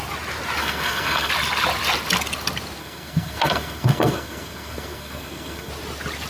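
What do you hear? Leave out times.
Water lapping and trickling around a small wooden boat on a river, with scattered sharp knocks against the hull.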